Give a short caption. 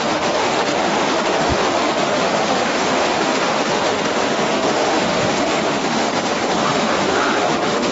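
Dense crowd of football ultras chanting in unison, very loud and unbroken, overloading the recording microphone.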